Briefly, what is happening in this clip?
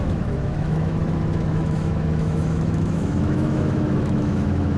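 Van engine running, heard from inside the cabin as it drives slowly.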